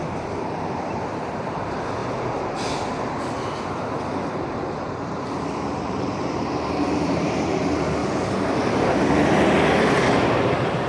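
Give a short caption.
Sur-Ron electric dirt bike's motor whining, rising in pitch as it pulls away and falling again as it slows.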